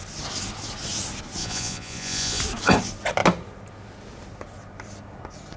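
A blackboard duster rubbing back and forth across a chalkboard, wiping it clean, with a steady scratchy hiss of quick strokes. About two and a half seconds in come two sharp knocks, the loudest sounds, then a few faint taps of chalk on the board as writing begins.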